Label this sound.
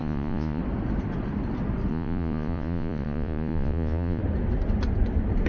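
door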